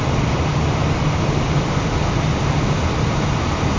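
Steady low rumble inside an Airbus A320 cockpit as the aircraft taxis on the ground, its engines at idle.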